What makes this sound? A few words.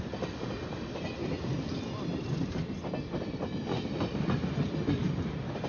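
train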